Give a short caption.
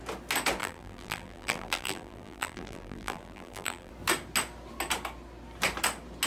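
Air hockey puck and mallets clacking.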